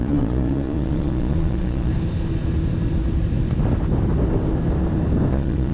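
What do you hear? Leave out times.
Sport motorcycle engine idling.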